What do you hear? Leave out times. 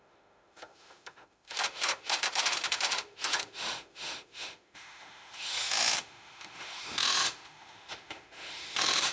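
Hand and power tools on a Honda Civic's front suspension during a coilover install: a run of rapid ratchet-like clicking.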